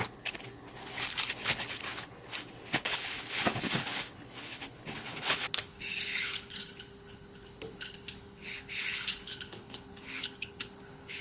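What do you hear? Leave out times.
Groceries being unpacked in a kitchen: bag rustling and scattered knocks and clatter of items set down on a counter.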